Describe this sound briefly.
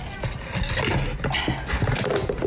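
Hard ice cracking, clicking and knocking: a large frozen ice block being bitten and handled. It gives a string of sharp cracks.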